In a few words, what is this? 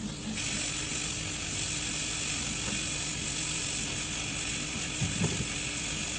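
soldering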